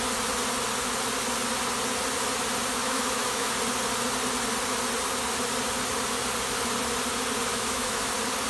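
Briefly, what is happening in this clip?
A swarm of honey bees moving into a bait hive, thousands of bees in the air at once making a steady, dense buzz.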